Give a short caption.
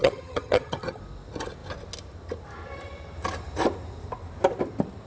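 A quick, irregular series of knocks and taps by hand on the metal primary (clutch) cover of a Royal Enfield Standard 350 as it is pressed and tapped home onto the engine case, some strikes ringing briefly.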